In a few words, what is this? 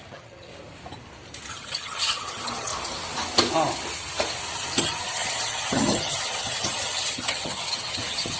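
water tap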